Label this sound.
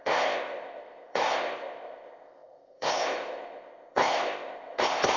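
pistol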